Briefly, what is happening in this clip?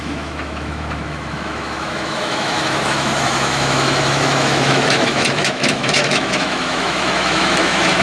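Cummins 8.3-litre diesel engine of a 1995 Ford LT8000 mixer truck running steadily, its tone shifting a few times.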